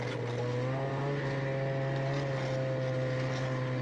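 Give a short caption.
Snowmobile engine running at a steady cruising note while riding.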